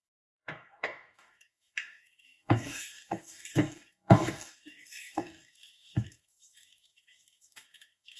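Tongs knocking and clicking against a stainless steel frying pan as spaghetti is tossed, a series of sharp knocks, the loudest about three and a half seconds in. Near the end, water poured into the pan makes a faint hiss.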